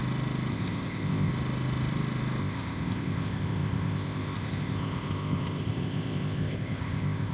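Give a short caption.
An engine running steadily, an even drone that holds the same pitch and level throughout.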